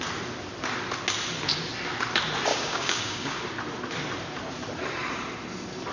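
Scattered, irregular sharp clicks of a table tennis ball tapping and bouncing between points, over the hum of a large hall.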